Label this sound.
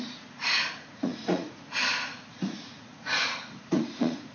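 breathing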